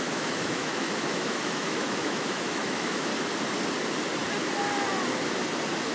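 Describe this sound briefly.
Steady rush of river water pouring over a weir.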